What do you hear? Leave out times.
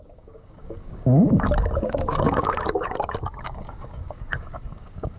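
River water splashing and gurgling around a camera as it is dipped below the surface, with muffled underwater sound between loud splashy bursts.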